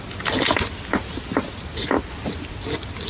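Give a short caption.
Hand wire stripper clamping and pulling the insulation off thin fuel-pump harness wires: a scatter of short clicks and snips.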